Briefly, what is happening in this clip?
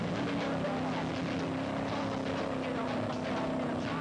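Pickup truck engine running under load as it tows a mattress rider through shallow water.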